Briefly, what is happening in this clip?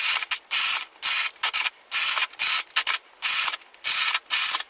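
DeWalt Atomic 20-volt brushless drill boring 7/8-inch holes with a spade bit through a pine 2x4. It runs in three long drilling bursts with short pauses between them.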